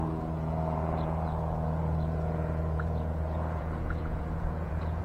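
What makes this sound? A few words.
motor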